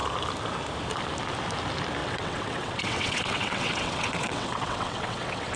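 Hot water poured from a plastic folding cup into camp mugs of instant hot chocolate powder: a faint splashing trickle that picks up about two and a half seconds in, with a few light clicks.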